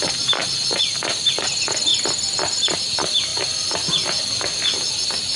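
Running footsteps on a concrete lane, about three a second, growing fainter as the runner moves away. Insects trill steadily in the background.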